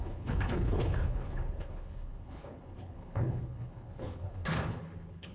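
Elevator car's doors and mechanism clunking and clicking: a loud thump about half a second in, then a few sharp clicks, the loudest near the end.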